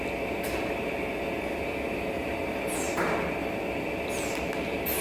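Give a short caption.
Steady droning hum in the room.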